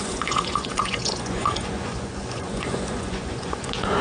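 Water dripping from a handful of soaked vermiculite into a bucket of water, a few separate drips mostly in the first two seconds. The vermiculite is draining off water that it has not absorbed.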